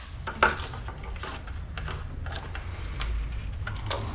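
Hands working on a mountain bike's cable housing and parts: scattered light clicks and clinks over a steady low hum.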